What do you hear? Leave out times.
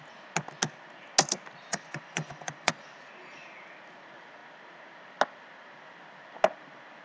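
Computer keyboard typing.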